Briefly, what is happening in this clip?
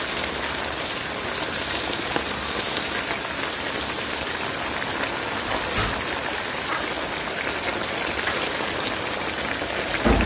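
Pork menudo simmering in a pan, a faint steady bubbling hiss like light rain.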